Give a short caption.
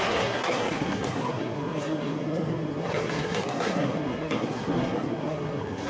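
Komatsu PC360 diesel excavator running steadily while demolishing a building, with crunching and clattering of masonry and debris breaking and falling.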